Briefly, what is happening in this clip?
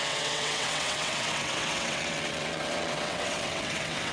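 KTM Super Duke R's V-twin engine pulling along on the road, its pitch rising and falling several times as the throttle is opened and eased.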